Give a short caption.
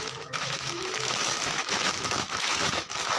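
Plastic packaging crinkling and rustling as T-shirts are unwrapped and handled, a dense crackly rustle with a few short breaks.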